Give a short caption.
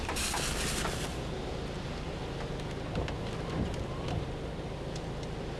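Inside a car driving in heavy rain: a steady low engine and road rumble with the hiss of rain and wet tyres.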